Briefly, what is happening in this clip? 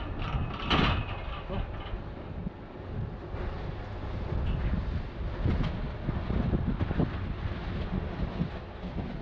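Small electric hoist winch on a steel gantry running with a low hum and rumble as it lifts buckets of concrete to the roof, with a few loud metallic knocks and clanks from the load and frame.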